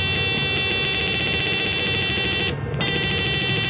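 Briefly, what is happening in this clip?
A repaired electrofishing inverter running under a lamp test load gives a steady, high-pitched whine.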